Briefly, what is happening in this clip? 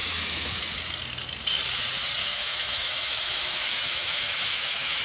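Corded angle grinder running against PVC pipe with a loud, hissing whine.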